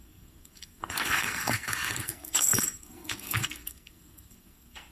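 Beaded necklace and its metal toggle clasp and rings jingling and clinking as it is handled, with the sharpest clink about two and a half seconds in.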